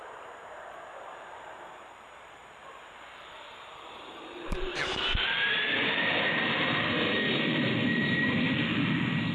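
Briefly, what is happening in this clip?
Learjet 75 business jet landing.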